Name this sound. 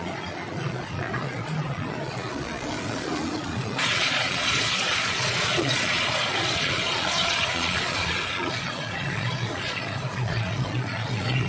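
frying oil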